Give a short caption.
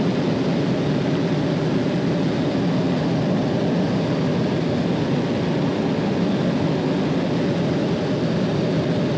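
Steady, even machinery drone of a running parallel refrigeration compressor rack.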